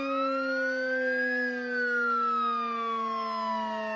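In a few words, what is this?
siren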